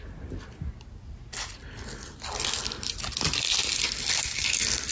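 Clear plastic film and thin, brittle scraps of cured resin being crumpled and pulled apart by hand, crinkling and crackling. After a brief crackle, a dense stretch of crinkling starts about two seconds in and stops about three seconds later.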